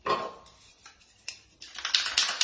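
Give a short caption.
Aerosol spray paint can being shaken.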